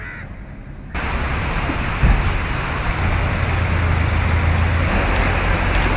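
Outdoor background noise: a steady rushing noise with a low hum that starts suddenly about a second in, after a quiet opening, with a single thump about two seconds in.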